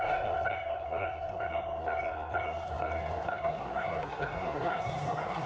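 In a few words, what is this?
level crossing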